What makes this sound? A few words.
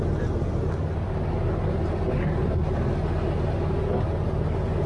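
boat engine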